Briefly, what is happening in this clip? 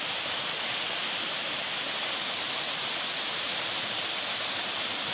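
Front of a flash flood: muddy floodwater and debris rushing and churning down a river channel in a steady roar of water.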